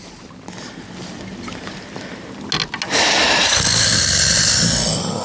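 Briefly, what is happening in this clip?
Clicks and knocks of a fishing rod and reel handled in a kayak.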